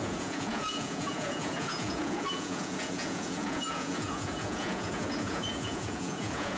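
SANY crawler excavator's diesel engine running hard under hydraulic load, with a continuous metallic clatter from the steel track and undercarriage as the machine tilts and rocks up on its boom and one track.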